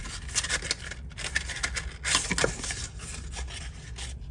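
Textured Bazzill cardstock being folded and creased by hand: a run of short papery scrapes and rustles as fingers pinch and rub along the folds, a little louder just past halfway.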